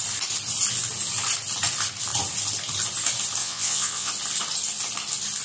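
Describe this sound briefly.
Boiled eggs frying in hot oil in a kadai, sizzling steadily.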